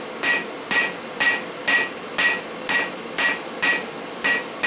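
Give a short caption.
Hand hammer striking red-hot steel bar on an anvil, hand-forging without a power hammer.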